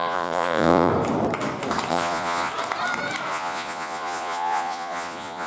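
Raised voices shouting during a women's pro-wrestling bout, over scattered short sharp claps and thuds.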